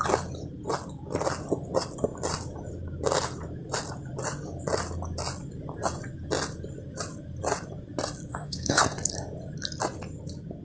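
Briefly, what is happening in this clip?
A person chewing a mouthful of food close to a lapel microphone.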